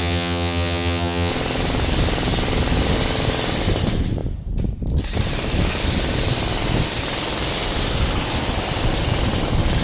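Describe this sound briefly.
Ryu RDH 50 electric demolition hammer running continuously, its chisel pounding into a reinforced concrete floor slab.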